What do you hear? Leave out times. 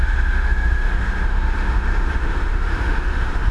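Go-kart engine running flat out, its pitch rising and falling as the kart speeds up and slows through the laps, under a heavy low rumble of wind on the onboard microphone.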